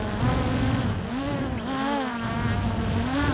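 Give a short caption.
Hubsan X4 Pro (H109S) quadcopter's motors and propellers buzzing, the pitch wavering up and down as the motors keep adjusting speed during a slow automatic return-to-home descent.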